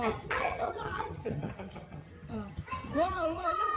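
Children talking and calling out excitedly, ending in a long, wavering high-pitched cry that is the loudest part.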